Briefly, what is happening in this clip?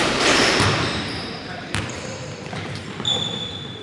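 Indoor basketball game: a ball bouncing on a hardwood gym floor with repeated sharp knocks, players calling out, all echoing in a large hall.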